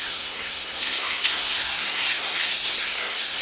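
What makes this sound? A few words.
shower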